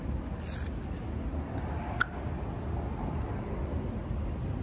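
Steady low rumble of outdoor background noise, with one sharp click about two seconds in.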